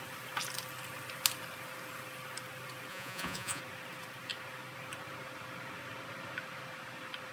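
Cooking oil sizzling in a frying pan around sausage-and-bread rolls, with scattered sharp clicks and taps as the pieces are lifted out with a spatula onto a wire skimmer. A faint steady hum runs underneath.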